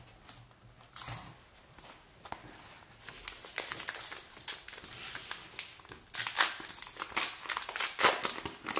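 Wrapper of a Topps Gypsy Queen baseball card pack crinkling as it is torn open by hand. There are a few soft handling ticks at first, then crackling that grows dense from about three and a half seconds in.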